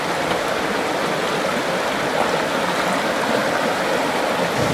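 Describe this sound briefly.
A rocky mountain creek rushing steadily over stones.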